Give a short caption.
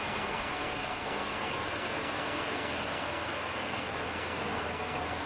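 John Deere 9RX 640 track tractor's diesel engine running steadily under load as it pulls a 42-foot vertical tillage tool and rolling harrow through the soil. It grows louder as the tractor approaches.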